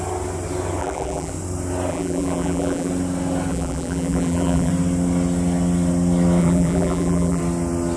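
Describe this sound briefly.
Propeller aircraft engine drone passing over.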